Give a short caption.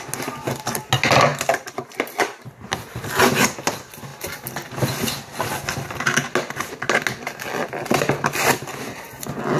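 Cardboard toy box with a clear plastic window being cut and pried open by hand: irregular rustling, crinkling and tearing of the packaging, with clicks and knocks as it is handled on the table.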